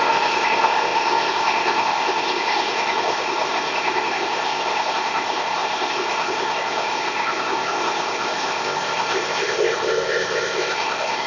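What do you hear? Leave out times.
Milling machine running with an involute gear cutter cutting the teeth of a brazed-up lathe gear: a steady high whine over the hiss and chatter of the cut.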